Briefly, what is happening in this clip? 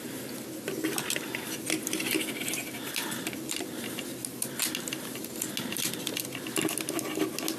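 Hard plastic parts of a Transformers Prime Beast Hunters Megatron action figure clicking, tapping and scraping as it is twisted and folded by hand, in many irregular light clicks.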